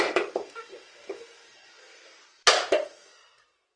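Hard knocks on a whole coconut's shell as it is struck to crack it open: a quick run of sharp knocks at the start, a lighter one a little past a second in, and one loud knock near three seconds.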